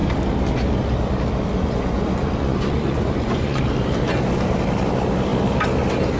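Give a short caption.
Small fishing boat's engine running at a steady drone, with a few faint clicks.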